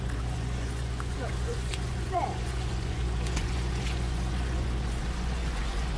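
Steady low hum of an idling boat engine. A couple of faint, brief calls sound about one and two seconds in.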